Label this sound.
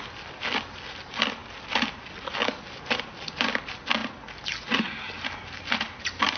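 ice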